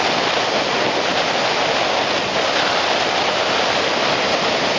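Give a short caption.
Rough, storm-driven sea surf breaking and washing up the sandy beach in a steady, unbroken rush, with wind blowing on the microphone.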